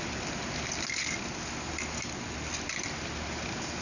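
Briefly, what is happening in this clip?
Miniature Pinscher puppies at play.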